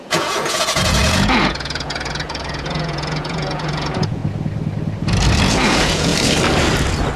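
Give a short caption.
Small van: a few clicks and a thud as the door is worked and shut.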